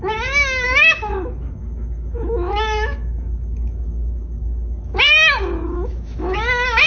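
A cat meowing in four drawn-out calls whose pitch wavers up and down, the loudest about five seconds in.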